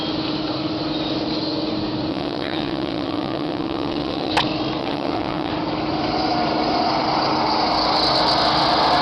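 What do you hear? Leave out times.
Small go-kart engines running around a track.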